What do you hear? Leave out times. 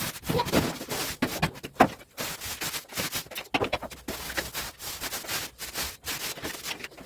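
Paint roller on an extension pole rolling paint onto a plaster wall: a wet rubbing in repeated strokes.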